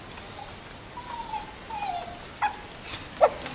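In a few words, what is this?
puppy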